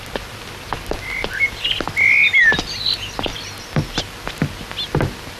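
Footsteps of several people walking on a hard floor, a steady run of taps, with birds chirping high and briefly between about a half and two and a half seconds in.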